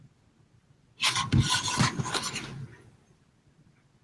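A short scratchy rubbing with a couple of light knocks, starting about a second in and fading out within two seconds: a paintbrush working on a laser-cut wooden cutout that is held and shifted on the work table.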